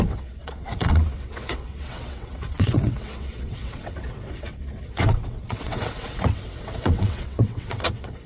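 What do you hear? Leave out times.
Irregular sharp plastic clicks and knocks as a plastic pry tool levers the dashboard trim surround off around a Volkswagen head unit, with the trim's clips snapping loose.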